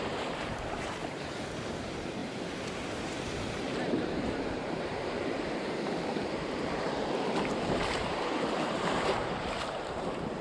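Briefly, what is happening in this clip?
Sea surf washing and breaking around the wader, with wind on the microphone.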